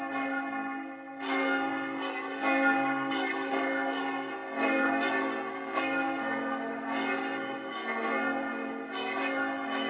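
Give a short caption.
Several church bells ringing together in a peal, their strikes overlapping over a lingering low hum.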